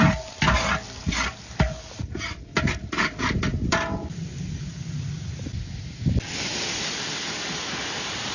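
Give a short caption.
Sliced onion frying in hot oil in a wok, sizzling loudly.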